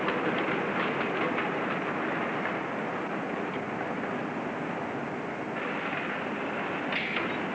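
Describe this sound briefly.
Steel strip mill coiler winding rolled steel strip into a coil.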